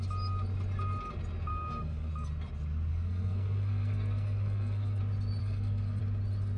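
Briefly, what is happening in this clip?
Komatsu bulldozer's diesel engine running under load, its pitch and level stepping several times as the machine works back and forth. A reversing alarm beeps in three separate runs of several beeps.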